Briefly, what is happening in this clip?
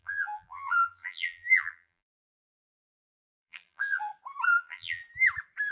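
Black-naped oriole singing: two phrases of whistled notes sliding up and down.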